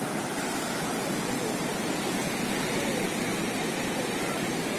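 Sea surf: small waves breaking and washing up a sandy beach, a steady rushing noise.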